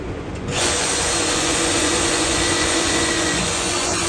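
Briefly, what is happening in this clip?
Drill press running and drilling into a metal plate, a steady motor sound with the bit cutting.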